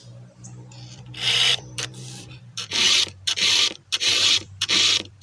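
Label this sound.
chain file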